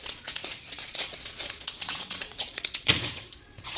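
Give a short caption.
Clear plastic jewellery packets crinkling and rustling as they are handled, in a run of small crackles and clicks.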